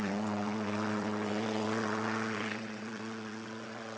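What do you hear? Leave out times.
Classic Mini rally car passing at speed.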